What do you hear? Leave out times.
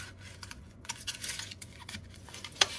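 Close-up handling noise of repair work on a cracked tablet screen.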